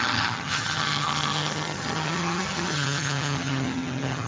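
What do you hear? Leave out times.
Opel Corsa rally car's engine revving hard, its pitch rising and falling as it is driven through tight turns on tarmac.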